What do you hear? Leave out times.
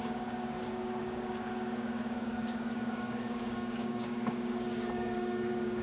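A steady low hum at one fixed pitch, with a few faint ticks over it.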